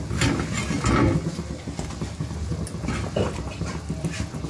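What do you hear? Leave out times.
Rezala gravy bubbling in a metal pan as fried fish pieces are added, with a few irregular knocks of a spatula and fish against the pan.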